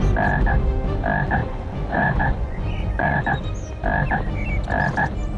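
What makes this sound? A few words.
frog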